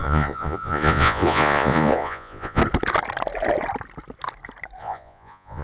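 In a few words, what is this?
water splashing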